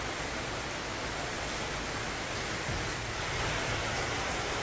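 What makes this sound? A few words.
water spray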